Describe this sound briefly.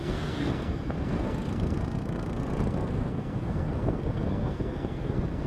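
Wind rushing and buffeting over the camera's microphone on a moving vehicle, over a steady low rumble of road and engine noise.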